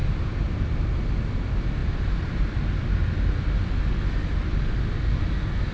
中央公園, Hsinchu City - Early in the park
early morning, in the park, traffic sound, Birds, Binaural recordings, Sony PCM D100+ Soundman OKM II